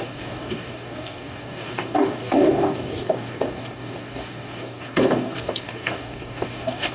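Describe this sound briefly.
Raccoons eating and dabbling at a water bowl on a wooden deck: small wet splashes and scattered light clicks.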